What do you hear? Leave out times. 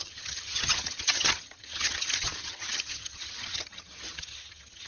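Irregular rustling and crackling of dry leaf litter and twigs as mushrooms are pulled and handled on the forest floor by gloved hands.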